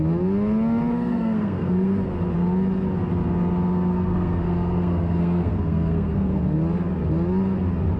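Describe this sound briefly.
Snowmobile engine running at trail speed, its pitch rising and falling as the throttle is worked.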